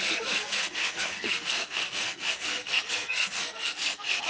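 Wooden plank worked rapidly back and forth over another board, a rhythmic wood-on-wood rasping of about five strokes a second, imitating the chugging of a diesel engine starting in the cold.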